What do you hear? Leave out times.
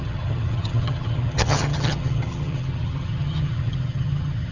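A motor vehicle's engine running close by.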